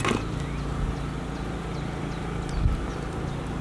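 A kitchen knife cutting through a lime onto a wooden cutting board: a quick cluster of knocks just after the start, then one soft thump near the end.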